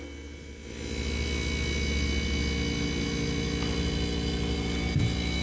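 Compressor of a Zeks industrial air dryer starting about half a second in on its replacement start capacitor, then running with a steady hum: a normal start. A single sharp click about four and a half seconds in.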